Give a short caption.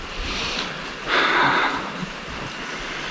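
A man breathing hard close to the microphone.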